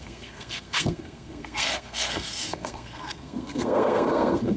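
Paper pages of a hardback junk journal being handled and turned: a sharp tap about a second in, then paper rustling and rubbing as a page is turned over near the end.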